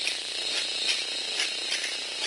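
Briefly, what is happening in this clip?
Lego Technic Power Functions motor driving a plastic gear train and walking legs.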